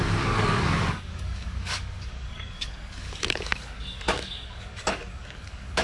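Loud rushing noise that cuts off about a second in. It gives way to a steady low hum and sharp clicks and light knocks, roughly once a second, from hands working a large plastic syringe on a hydraulic brake hose while bleeding it.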